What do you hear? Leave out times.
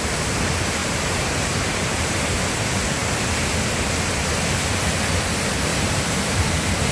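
Waterfall and mountain stream: a steady, even rush of water pouring over rocks into a pool.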